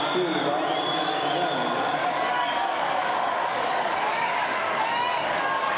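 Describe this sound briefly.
Swim-meet crowd cheering and shouting for swimmers mid-race: many voices at once, with high-pitched yells rising out of the din again and again and no letup.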